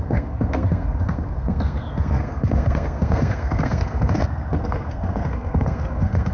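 A pony's hoofbeats on a sand arena surface: a run of irregular dull thuds as it is ridden over a jump and on around the arena, over a steady low rumble.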